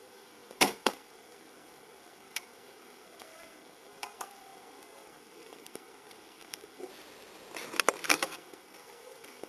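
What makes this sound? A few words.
bow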